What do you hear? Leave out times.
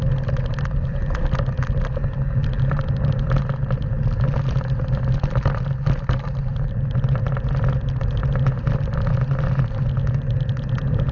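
Mountain bike riding fast down a loose gravel trail: a steady low rumble of tyres over stones and wind on the handlebar-mounted camera, with constant small clatters and knocks from the bike rattling over the rough surface.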